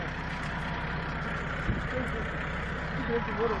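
Farm diesel engine idling steadily, with a single knock about two seconds in and faint voices near the end.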